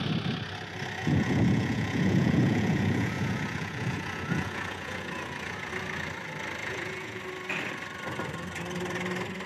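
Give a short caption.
HMT 7511 tractor's diesel engine working under load as its front dozer blade pushes soil, the engine sound rising and falling unevenly.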